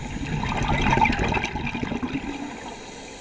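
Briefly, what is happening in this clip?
Scuba diver breathing through a regulator underwater: short hissing inhalations alternate with longer bubbling, gurgling exhalations, over several breath cycles.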